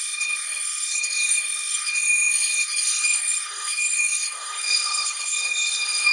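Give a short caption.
CNC router milling a pocket.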